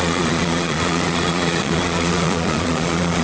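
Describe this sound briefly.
Steady machinery noise of a commercial kitchen, an even roar with a low hum under it.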